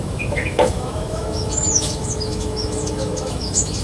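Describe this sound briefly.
Small birds chirping off and on.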